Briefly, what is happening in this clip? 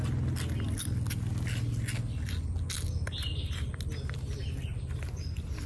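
Baby macaque chewing food with wet open-mouthed smacking, heard as scattered sharp clicks.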